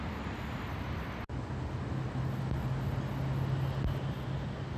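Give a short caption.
Steady outdoor night ambience of distant city road traffic.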